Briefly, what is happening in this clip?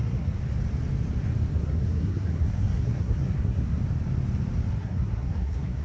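Motorcade vehicles driving past on the street.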